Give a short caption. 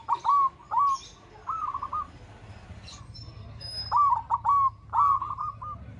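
Zebra dove (perkutut) cooing: about five short phrases of quick, rolling coo notes.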